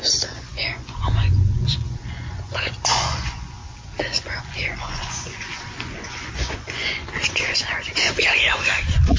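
Hushed whispering voices, in short breathy bursts, with a single loud low thump near the end.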